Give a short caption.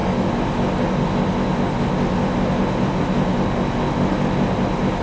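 Room air conditioner running, a steady hum over an even rush of air.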